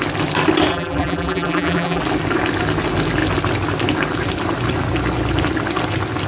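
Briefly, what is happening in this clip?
Chicken broth simmering in an aluminium wok, bubbling and popping steadily, while instant coconut milk is squeezed from its packet into the pan.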